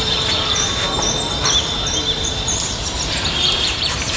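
Outdoor background: a steady high-pitched tone that stops about three seconds in, with small high chirps and a few faint clicks.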